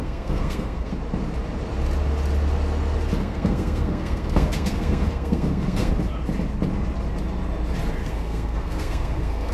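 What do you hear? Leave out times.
Interior of an ADL Enviro400H MMC hybrid double-decker bus with a BAE hybrid drive.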